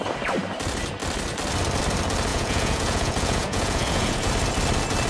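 Gunfire: a sustained barrage of rapid automatic fire, the shots packed so close they run together.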